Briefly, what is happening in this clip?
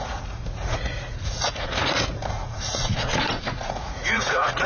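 Pages of a ring-bound paper planner being turned one after another.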